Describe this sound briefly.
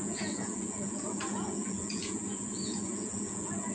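Steady high-pitched chorus of insects, with a low steady hum underneath and a few faint scattered clicks.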